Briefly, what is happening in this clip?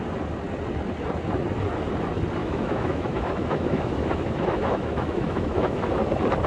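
Wind rushing over the microphone of a moving Honda Activa scooter, with the scooter's engine and tyre noise running steadily underneath while cruising along the road.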